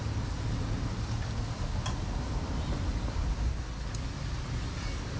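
Steady rumble of road traffic from a busy street, with two short clicks about two and four seconds in.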